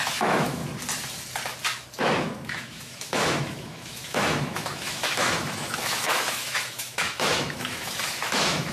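Small sledgehammer blows against a hollow concrete-block wall around a wooden window frame, about one sharp impact a second, each followed by a brief rattle of breaking block.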